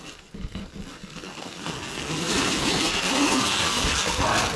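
Husqvarna youth electric dirt bike setting off up a loose dirt climb, its rear tyre scrabbling and spraying dirt, the noise building over the first few seconds. A few faint voice sounds come through.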